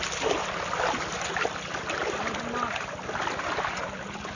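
Shallow muddy water sloshing and splashing as several people wade through it and drag a fishing net, with many small irregular splashes.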